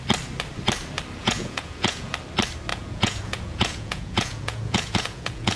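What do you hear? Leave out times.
Poseidon FMG-9 gas blowback airsoft replica firing in semi-automatic.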